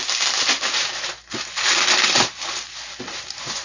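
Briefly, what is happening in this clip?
Plastic bubble wrap being pulled off and crumpled around a cardboard box: irregular rustling and crackling with a few sharper, louder crackles.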